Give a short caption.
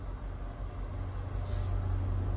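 An NJ Transit GP40PH-2B diesel locomotive runs past with a steady low engine rumble that grows louder as it draws close, pulling its passenger cars into the station.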